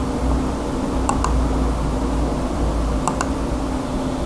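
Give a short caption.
Computer mouse clicks.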